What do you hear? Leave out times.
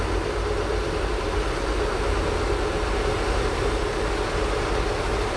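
Doosan DX225LCA crawler excavator's diesel engine running steadily under load as it digs and swings soil.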